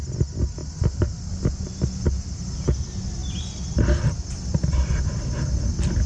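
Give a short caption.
Steady high-pitched drone of insects, under a loud low rumble and scattered irregular knocks from the camera being carried along on foot.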